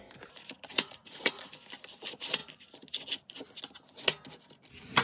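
Folded heavy paper being handled and rubbed along its creases to sharpen them: papery rubbing and scraping strokes with several sharp taps and clicks.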